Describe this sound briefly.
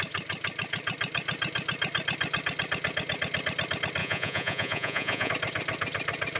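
Kubota ER65 single-cylinder diesel engine running through a short straight stainless exhaust pipe, with a steady pop-pop exhaust beat.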